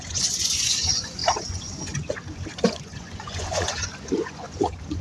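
Cast with a spinning rod: a brief high hiss of the swing and line going out about half a second in. Small river waves then lap at the bank, with a few faint clicks.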